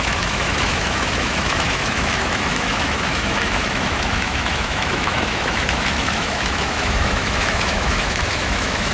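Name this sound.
fountain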